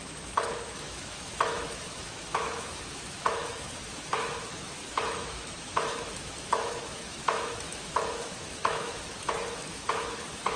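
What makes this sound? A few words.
wooden clapper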